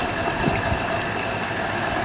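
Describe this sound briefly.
Steady motor hum, typical of the pond's water pump running, over the splash of water pouring from a pipe into the tub.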